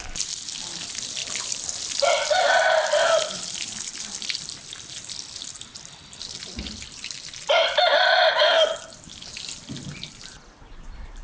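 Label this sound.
watering can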